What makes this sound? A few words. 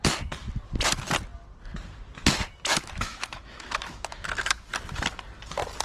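toy blaster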